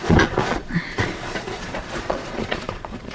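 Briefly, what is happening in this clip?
A cardboard gift box and its packed contents being handled and shifted.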